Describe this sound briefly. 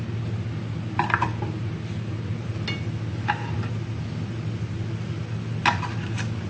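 Metal tongs clicking and tapping against a metal mini muffin tin as small baked pieces are picked out one at a time, in irregular short clicks over a steady low hum.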